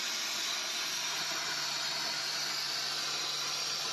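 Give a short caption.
CNC plasma torch cutting steel plate.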